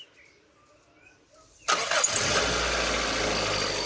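Toyota 4E-FE 1.3-litre four-cylinder engine starting up suddenly about two seconds in and running steadily, its first start with a newly fitted aftermarket fuel pressure regulator.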